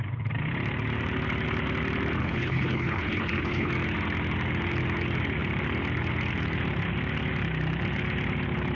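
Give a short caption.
Single-cylinder ATV engines of a Yamaha Grizzly 350 and a Honda Rancher running under load in a tug-of-war pull.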